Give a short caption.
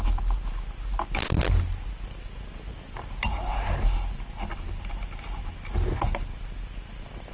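Underwater, a run of sharp knocks and clicks over a low rumble, from a freediver's pole spear and camera gear.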